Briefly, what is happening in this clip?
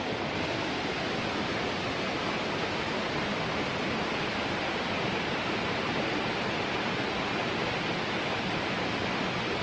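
Shallow stream water rushing steadily over rocks and pebbles.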